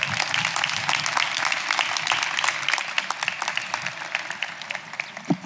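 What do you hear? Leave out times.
Audience applauding.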